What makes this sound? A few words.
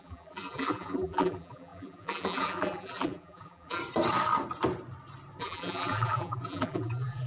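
spoon and pot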